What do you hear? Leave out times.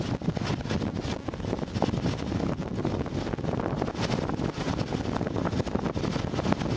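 Wind rumbling on the microphone, with water rushing along the hull of a small sailboat under sail, the level flickering up and down with the gusts.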